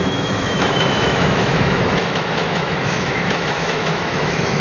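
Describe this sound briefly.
New York City subway train running past along the station platform, a steady loud rumble of wheels on rail.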